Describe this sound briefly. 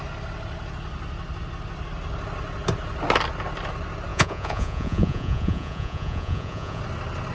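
Ram 5500's 6.7-litre Cummins straight-six turbo-diesel idling steadily.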